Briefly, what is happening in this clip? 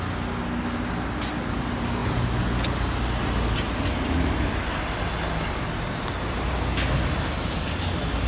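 FAAC sliding-gate operator running, driving the steel gate along its track: a steady low motor hum and rumble, with a few light clicks.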